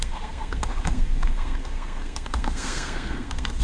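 Light, irregular clicks and taps of a stylus on a tablet screen during handwriting.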